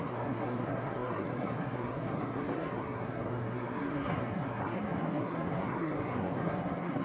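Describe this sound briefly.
Axelson 14 x 30 inch heavy-pattern geared-head lathe running steadily, its headstock gears giving a constant hum of several steady tones, with a few sharp clicks along the way.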